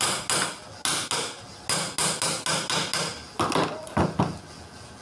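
A hammer tapping on a forklift alternator's metal casing: about fifteen sharp blows in an uneven rhythm, some in quick pairs, stopping about four seconds in.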